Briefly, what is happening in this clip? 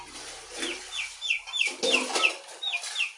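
Chicken clucking.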